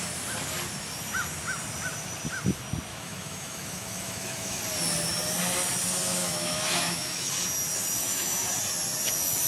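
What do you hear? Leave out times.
Blade mCP X micro RC helicopter with an HP-05 brushless main motor in flight: a high, insect-like motor and rotor whine that wavers up and down in pitch as the throttle and collective change.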